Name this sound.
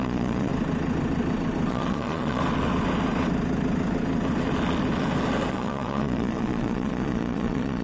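diesel engine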